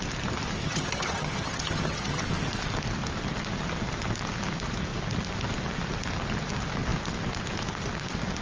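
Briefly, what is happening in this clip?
Steady rain ambience mixed with a crackling wood fireplace: an even hiss with scattered sharp pops.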